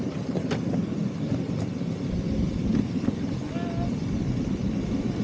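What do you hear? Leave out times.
Steady rumble of a miniature railway passenger car's wheels running along the track, with a few sharp clicks along the way.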